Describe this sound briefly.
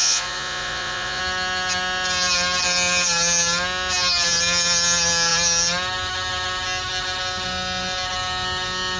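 Cordless battery-powered rotary tool spinning a small abrasive cutoff disc, grinding the edges of metal tabs smooth. A steady motor whine that dips in pitch and gains a harsh grinding hiss each time the disc bites.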